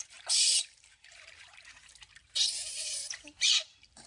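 Water splashing and trickling in a plastic basin as hands scoop and pour water over a baby monkey, in a few short splashy bursts.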